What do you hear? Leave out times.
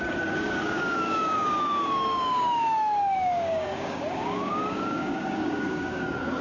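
Fire department water tender driving by with its siren on a slow wail.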